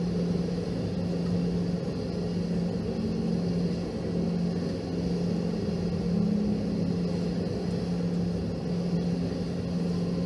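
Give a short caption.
Cabin noise inside a Boeing 717 on the ground, its rear-mounted Rolls-Royce BR715 turbofans at idle: a steady hum with a constant low drone and no change in engine power.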